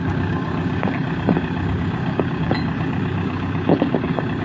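Farm tractor engine idling steadily, with a few sharp knocks standing out over it, about a second in and again near the end.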